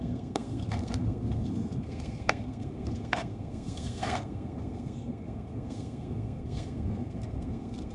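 Steady low rumble of a Tokaido Shinkansen passenger car running, with scattered light clicks of wooden chopsticks against a plastic bento box and a brief scrape about four seconds in.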